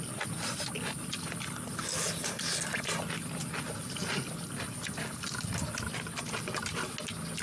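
Close-up chewing and lip-smacking of people eating cooked pork skin with fresh vegetables: irregular wet smacks and clicks, several a second at times.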